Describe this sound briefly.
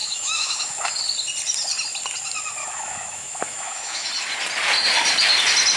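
Birds chirping and calling in a marsh in many quick short notes.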